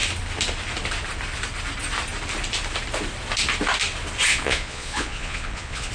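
Cloth wiping over a KYT racing helmet's shell, a faint run of short, irregular rubbing strokes over a low steady hum.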